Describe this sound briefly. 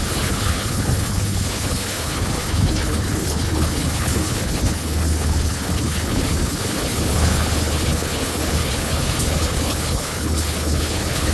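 Heavy rain pouring in strong storm winds as a rain-wrapped tornado nears.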